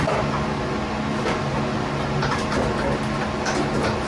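Plastic bonnet panel of a Kubota BX2370 tractor knocking and rubbing against the radiator support as its tabs are worked into their slots: a few light knocks and scrapes, the sharpest right at the start.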